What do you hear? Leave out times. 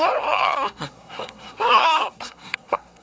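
Young infant fussing.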